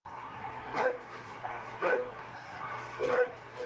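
Dog barking three times, about a second apart, over a steady low hum.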